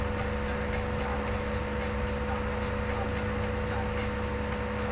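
Steady electrical hum with hiss, holding a few fixed tones, and faint, evenly spaced ticking running through it.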